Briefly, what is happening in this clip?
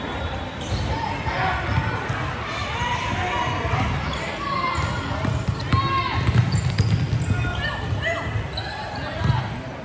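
A basketball being dribbled and bouncing on a hardwood gym court during play, with players' footfalls and scattered voices echoing in a large hall.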